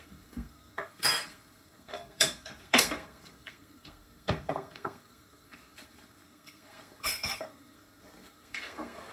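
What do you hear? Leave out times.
Plates, bowls and cutlery clinking and knocking against each other and the counter as serving dishes are set out, in scattered sharp strikes.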